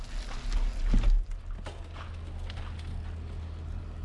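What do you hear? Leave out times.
Wind rumbling over the microphone of a bike-mounted GoPro as the bicycle rolls off, with a few sharp clicks and knocks from the bike.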